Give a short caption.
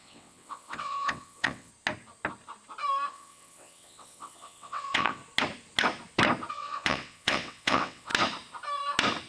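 Hammer driving nails into the wooden slats of a crate, struck in quick runs of several blows with short pauses.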